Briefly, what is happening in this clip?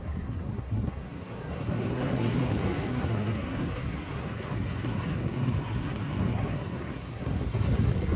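A motor vehicle heard from on board while moving.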